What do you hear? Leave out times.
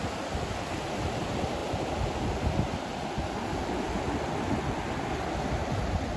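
Ocean surf breaking and washing up the beach in a steady hiss, with wind buffeting the microphone in low, irregular rumbles.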